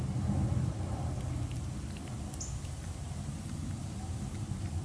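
Steady low background rumble, with a few faint clicks and one brief high chirp-like tone about two seconds in.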